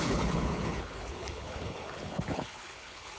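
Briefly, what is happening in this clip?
A person going down a backyard pool water slide.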